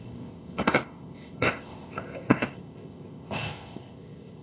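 Loose car lower control arms being handled on a concrete floor: a few sharp metallic knocks and clinks, about one, one and a half and two and a half seconds in, then a brief scrape.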